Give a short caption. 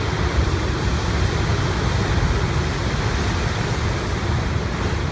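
Ocean surf breaking and washing over a rocky shoreline, a steady rushing noise, with wind noise on the microphone.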